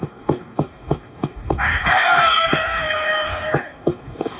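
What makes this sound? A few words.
knife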